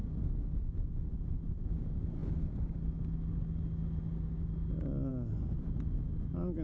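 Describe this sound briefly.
Honda CTX1300 motorcycle cruising at steady highway speed: an even engine drone under loud wind rush on the microphone.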